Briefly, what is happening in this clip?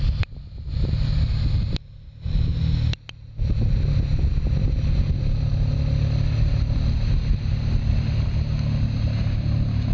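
Engines of an aluminium fireboat running, with wind rumble on the microphone.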